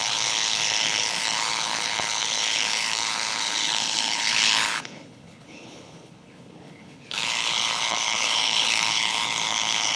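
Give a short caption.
Cordless beard trimmer running with a steady buzz as it cuts along the side of a beard.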